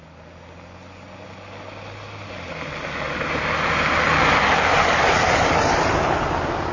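Jeep Gladiator driving past on a dirt road: engine and BFGoodrich KO2 all-terrain tyres on gravel grow louder as it approaches, are loudest about four and a half seconds in, then fade as it goes by.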